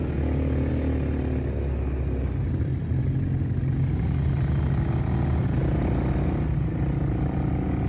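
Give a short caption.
Quad bike (ATV) engines running steadily at low trail speed, their pitch shifting a little with the throttle.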